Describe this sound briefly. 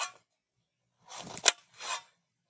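Green bell pepper being cut and pulled apart with a small knife.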